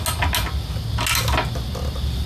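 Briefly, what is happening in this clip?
Ratcheting wrenches clicking and clinking against steel as the 18 mm nuts on a winch fairlead's mounting bolts are tightened: a string of short, sharp metallic clicks at irregular intervals.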